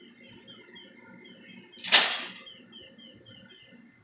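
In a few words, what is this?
broom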